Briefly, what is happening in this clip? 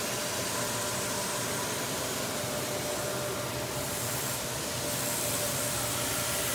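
Paper slitter-rewinder and its trim-waste extraction blower running: a steady mechanical rush of air and machinery with a few constant whining tones over it.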